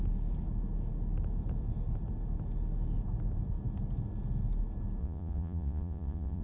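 Steady low rumble of a car's engine and tyres heard from inside the cabin while driving, cutting in after a brief dropout at the start.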